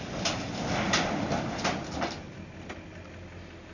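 Crumpled sheet-metal shed being dragged over dirt by a rope: a rising scrape and crunch of metal with several sharp clanks in the first couple of seconds, then easing off. A steady low hum, the pulling LB7 Duramax diesel truck's engine, runs underneath.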